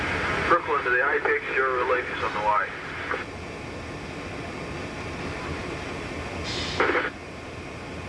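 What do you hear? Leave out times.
Cab noise of X31, a Victorian Railways X class diesel-electric locomotive, running steadily.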